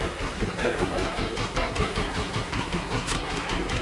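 Wooden fishing boat's engine running with a steady, rapid knocking rhythm as the boat gets under way after the anchor is pulled up.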